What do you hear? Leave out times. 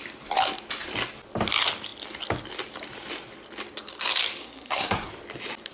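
Crunchy food being bitten and chewed in irregular loud crunches, with quieter chewing between them.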